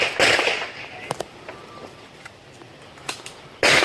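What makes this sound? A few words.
gunshot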